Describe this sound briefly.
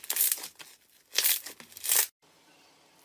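Slime being squeezed, kneaded and pulled apart by hand: rapid runs of sticky clicks and pops.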